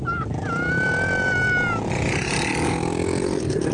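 Several small street motorcycles running at once, their engines making a dense, steady noise. About half a second in, a single high held tone sounds for about a second, falling slightly in pitch.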